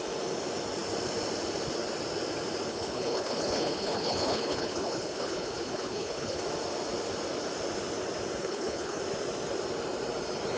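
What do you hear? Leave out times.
ESPA centrifugal water pump running: the electric motor and its cooling fan give a steady whirring hum.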